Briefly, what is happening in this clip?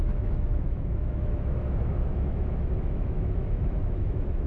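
Hyundai-engined bus running on the road, heard from inside the cabin: a steady low engine rumble with road noise.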